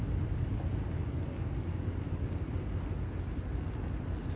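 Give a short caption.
Steady low rumble of riding a bicycle along a paved path: wind buffeting the camera microphone and the tyres rolling on the pavement.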